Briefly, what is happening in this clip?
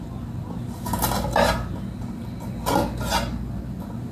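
Metal pan and utensils clinking and knocking.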